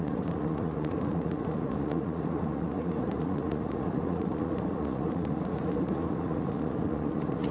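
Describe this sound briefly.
Steady drone of a jet airliner in cruise flight, heard inside the passenger cabin: engine and airflow noise, even and unchanging throughout.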